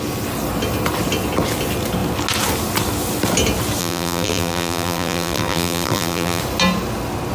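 Spatula stirring thick melted marshmallow in an enamelled pot, knocking against the pot's sides in irregular sharp clicks, about eight in all, the loudest about two seconds in.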